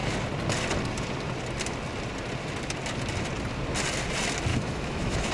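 Storm surf breaking over a rock breakwater in high wind: a continuous rushing of churning water and spray, with louder hissing surges about a second in and again about four seconds in.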